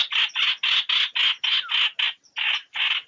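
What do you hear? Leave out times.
Chào chảo bulbul distress calls used as a trapping lure.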